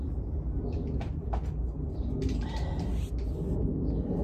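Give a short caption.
Hands rolling and pressing a ball of damp clay soil, soft rubbing with a few faint ticks, over a steady low rumble.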